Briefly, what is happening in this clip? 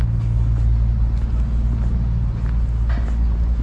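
Steady low rumble throughout, with faint footsteps of a person walking on a tarmac path.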